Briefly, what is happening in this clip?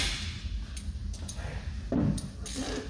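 Light clicks and knocks of hand-handling on a workbench.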